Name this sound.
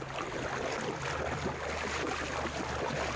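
water splashing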